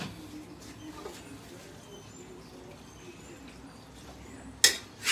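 A metal cooking utensil scraping and knocking in a steel wok as pieces of pork are stirred: a sharp stroke just after the start and two loud scrapes about four and a half seconds in, with quieter background between.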